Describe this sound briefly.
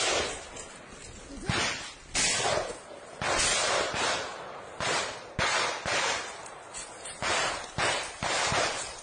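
Gunfire in a forest firefight: about a dozen sharp shots at irregular intervals, some close together, each trailing off in echo.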